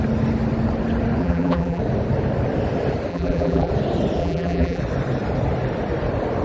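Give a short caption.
Pickup truck driving steadily along a dirt track, its engine and tyres running under wind rushing over the microphone.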